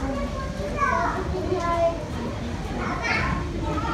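Children's voices and other people talking in the background, with no clear words, loudest at about a second in and again just after three seconds.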